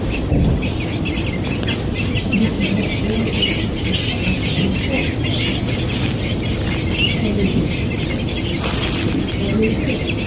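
Small birds chirping and twittering in the background in many short, high calls. A soft knock comes about half a second in, and a low hum starts near the end.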